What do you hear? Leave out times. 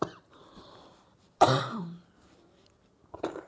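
A woman coughing and clearing her throat several times in short, separate bursts.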